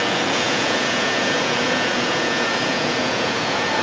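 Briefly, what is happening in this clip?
CNC router spindle running at speed while its bit routes a cabinet-door profile into a board: a constant loud rushing noise with a steady high tone, unchanging throughout.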